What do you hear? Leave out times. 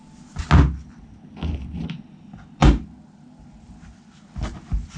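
Steel gearbox parts worked by hand with circlip pliers: scattered clicks and knocks of metal on metal as a circlip is worked on the gear shaft, with a handful of louder clanks.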